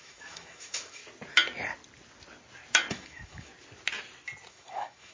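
A handful of sharp metallic clinks and knocks, about five of them scattered a second or so apart, amid footsteps on a debris-strewn concrete floor.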